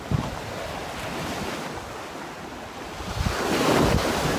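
Ocean surf washing onto a sand beach, swelling into a louder wash of a breaking wave about three seconds in, with wind buffeting the microphone in low thumps.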